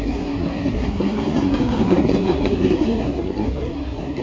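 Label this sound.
freight train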